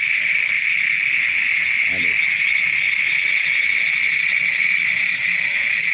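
A dense insect chorus, typical of crickets, trilling steadily and high-pitched without a break.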